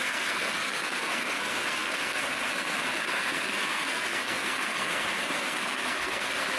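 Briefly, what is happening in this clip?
Stream of water running steadily.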